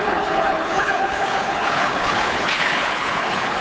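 Steady ice hockey arena ambience: a low, even murmur of the crowd during play.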